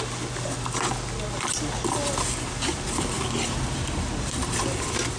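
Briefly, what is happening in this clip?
Lace being pulled and tightened with pliers through the leather of a baseball glove: scattered rubbing, creaking and small clicks.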